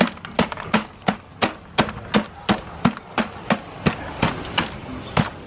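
Sledgehammer pounding dry ice pellets in a plastic cooler to crush them: a steady run of about sixteen sharp strikes, roughly three a second.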